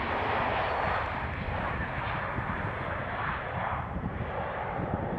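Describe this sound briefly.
Lufthansa Embraer E190 jet airliner landing.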